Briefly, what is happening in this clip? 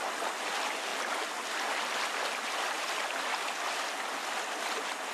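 Water lapping against a surface under falling rain: a steady, even wash of water noise with many small splashes and no low rumble.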